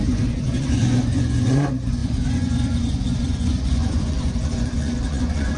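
Deep V8 exhaust rumble of muscle cars running, with one short rev that rises in pitch about one and a half seconds in.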